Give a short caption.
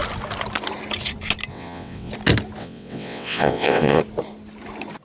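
Several sharp knocks and thumps against the boat as a fish is brought aboard in a landing net and handled, with a faint steady hum underneath.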